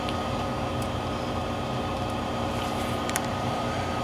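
Steady machine hum with a few faint steady whining tones, typical of running laboratory instruments and their fans. A couple of faint light clicks come about three seconds in.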